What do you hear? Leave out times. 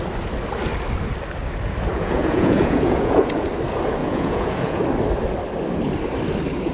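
Sea waves washing and splashing against concrete tetrapods, with wind buffeting the microphone.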